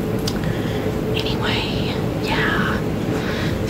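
A woman whispering or breathing a few soft, unvoiced words, about one and a half to three seconds in.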